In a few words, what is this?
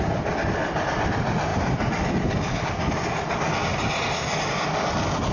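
steam locomotive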